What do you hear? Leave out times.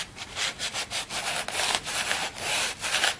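Scouring sponge scrubbing wet metal binocular parts in quick back-and-forth strokes. It comes in several bursts broken by short pauses.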